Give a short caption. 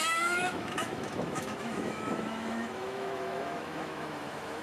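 An engine revving and accelerating, its pitch climbing several times in succession.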